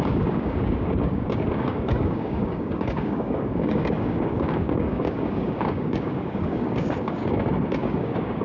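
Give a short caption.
Many fireworks and firecrackers going off at a distance without a break: a continuous rumble of overlapping bangs with frequent sharper cracks on top.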